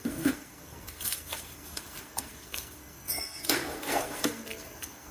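Light clinks and knocks of a metal ladle in an aluminium cooking pot, a single knock about half a second in and a cluster of them about four seconds in.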